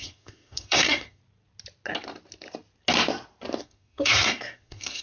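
Plastic toy figures and dollhouse pieces handled and knocked together: about five short clacks and rustles, one every second or so.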